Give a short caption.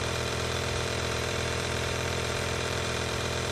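Compressor nebulizer running, heard close up: a steady, unchanging mechanical hum from its compressor motor.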